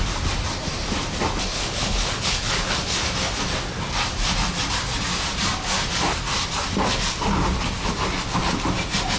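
Painted steel wheels being scuffed by hand with an abrasive, a faint quick back-and-forth scrubbing in repeated strokes, keying the old white paint so it can be painted over.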